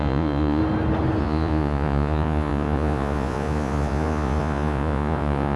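Steady city street ambience: a continuous rumble of road traffic, with a faint hum in the first couple of seconds.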